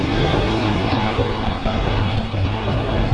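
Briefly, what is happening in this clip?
Steady rumble of heavy vehicle engines idling and road traffic.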